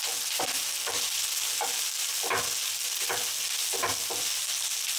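Chopped onions and green chillies sizzling in a little oil in a nonstick frying pan, stirred with a wooden spatula that scrapes and taps the pan in short irregular strokes about twice a second.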